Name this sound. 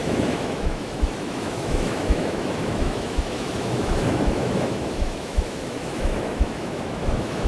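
heartbeat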